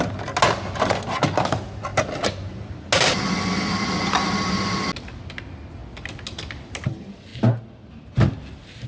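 A string of separate everyday sounds: sharp plastic clicks and clacks, then a steady mechanical whirr for about two seconds, then light typing on a computer keyboard, and three dull thumps near the end.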